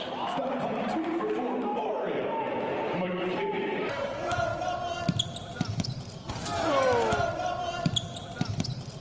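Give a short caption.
Live gym sound of a basketball game: a ball dribbling on a hardwood court amid players' and spectators' voices.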